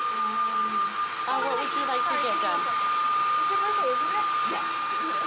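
Hair dryer running steadily with a constant high whine.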